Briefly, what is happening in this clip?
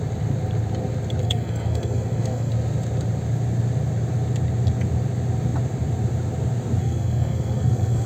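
Car engine and road noise heard from inside the cabin while driving: a steady low rumble, with the engine hum shifting pitch now and then. Faint light rattles or ticks sound over it.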